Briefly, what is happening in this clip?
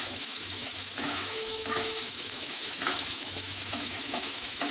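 Potato cubes frying in hot mustard oil in a wok, a steady sizzle.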